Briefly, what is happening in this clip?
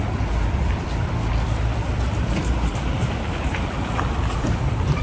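City street traffic: cars driving past in a steady stream, with a steady low rumble.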